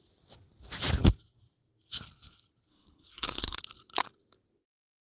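Crunching and crackling in four short bursts, the loudest just before a second in, ending about four seconds in.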